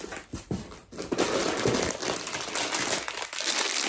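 Hands rummaging in a cardboard box with a few light knocks and rustles, then from about a second in, continuous crinkling of a plastic bag of foil-wrapped chocolate eggs being handled.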